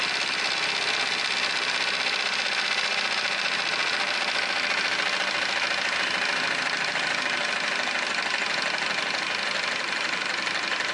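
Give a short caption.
Wilesco D18 toy steam engine running at speed: a fast, steady mechanical chatter that slowly grows quieter.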